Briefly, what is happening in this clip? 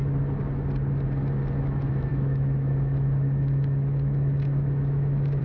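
Bus engine and road noise heard inside the cabin while cruising on a highway at about 120–140 km/h: a steady, loud low drone with a few faint ticks and rattles.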